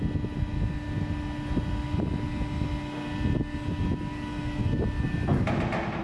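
The steriliser's robotic drawer loader running as it pulls the drawer of treated waste out of the autoclave: a steady mechanical hum with several metallic knocks, and a loud rushing, hissing noise about five and a half seconds in.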